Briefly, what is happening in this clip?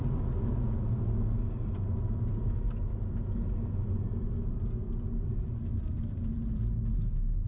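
Cabin sound of a 2022 Honda Civic 1.5 RS's turbocharged four-cylinder engine at full throttle.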